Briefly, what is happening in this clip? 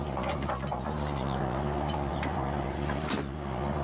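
Engine of a compact loader running steadily close by, with a scattering of sharp knocks and clatters from the machine at work.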